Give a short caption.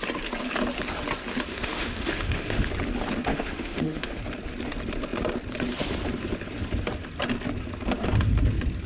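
GT Avalanche mountain bike ridden over a rough dirt trail: tyres crunching over dirt and stones, with a dense run of clicks and rattles from the chain and frame.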